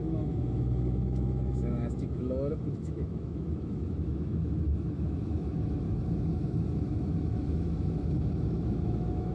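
Steady hum of a vehicle's engine with tyre and road noise while driving, heard from the moving vehicle.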